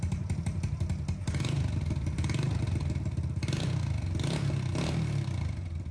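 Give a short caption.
Honda Astrea Grand 100cc four-stroke single-cylinder engine running through its Sebring exhaust with a fast, even putter.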